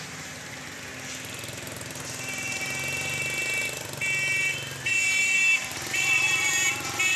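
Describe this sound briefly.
Small tractor's engine running steadily.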